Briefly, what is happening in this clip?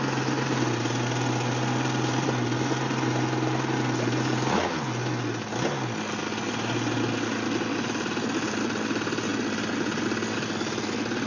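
38cc two-stroke grass-trimmer engine with a homemade sheet-metal expansion chamber, running in a homemade RC catamaran boat. It runs steadily, broken by several short revs that rise and drop back.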